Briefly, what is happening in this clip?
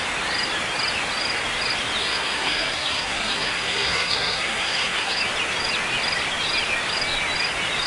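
Mountainside ambience: many songbirds calling in a steady chorus.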